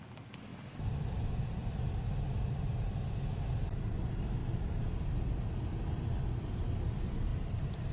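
Steady low rumble of a pickup truck's engine and tyres heard from inside the cab while driving. It starts abruptly about a second in, after a quieter first second.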